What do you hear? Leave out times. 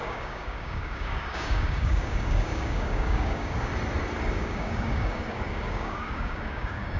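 City street traffic noise.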